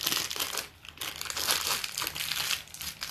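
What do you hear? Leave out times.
Cellophane sleeve crinkling and crackling as it is peeled off a cigar and crumpled in the hand.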